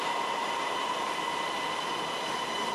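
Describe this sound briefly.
Siemens Inspiro metro train running past along the rails.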